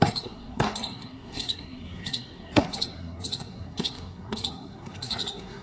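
Marching boots striking a paved parade ground: a series of sharp stamps, the loudest about half a second, a second and two and a half seconds in, with lighter steps after. Short high chirps come and go throughout.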